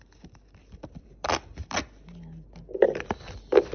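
Paper scratch-off lottery tickets being handled and shuffled on a table: light rustling and scraping, with four sharp snaps or knocks in the second half.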